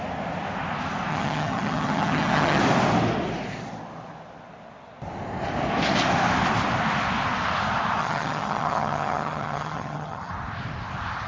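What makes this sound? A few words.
SUV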